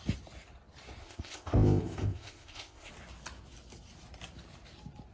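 Paper dollar bills rustling and crinkling as they are counted and laid down by hand, in scattered short crackles, with one louder thump about one and a half seconds in.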